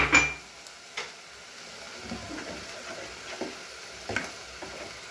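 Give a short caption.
A metal spoon stirring corn into white sauce in a stainless steel saucepan, with small irregular scrapes and clinks against the pot, over a steady sizzle of ground meat frying in the pan behind.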